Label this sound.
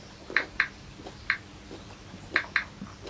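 phone tapping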